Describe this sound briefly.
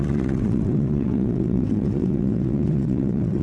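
Boeing 737-800's CFM56-7B jet engines and airflow heard from inside the cabin during takeoff and initial climb: a loud, steady low rush that holds at one level.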